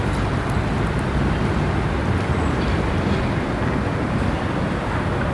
park Moniuszki ul. Kilinskiego Lodz